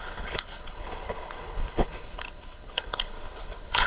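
Parts of an IWI X95 rifle being worked apart by hand: faint scraping and small clicks of polymer and metal, with one sharp click about four seconds in.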